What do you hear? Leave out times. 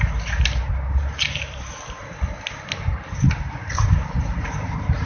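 Pencil scratching on paper as numbers are written on a worksheet, in irregular short strokes, with paper rustling as sheets are shifted. A sharp click.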